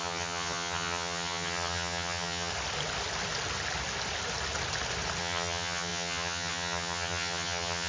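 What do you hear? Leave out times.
Running water, steady and unbroken, like a stream or small waterfall spilling into a pond, with a low rumble underneath.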